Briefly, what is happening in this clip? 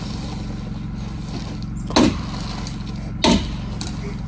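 House wrap being fastened to the cabin wall with a stapler.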